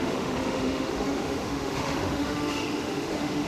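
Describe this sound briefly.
R62A subway train on the 1 line pulling out of the station, its motors whining slowly up in pitch as it gathers speed.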